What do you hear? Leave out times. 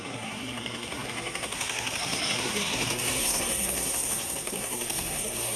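Helicopter passing over.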